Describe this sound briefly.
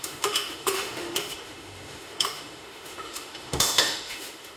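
A metal spoon clinking and scraping against a small bowl and the rim of an aluminium cooking pot as food is scooped into the pot.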